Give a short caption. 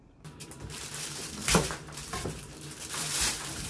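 Hands at work at a stainless-steel kitchen sink.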